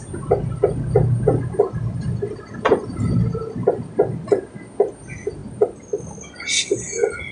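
Car's turn-signal indicator clicking steadily, about three ticks a second, over the low hum of the engine and road while signalling a merge into the left lane.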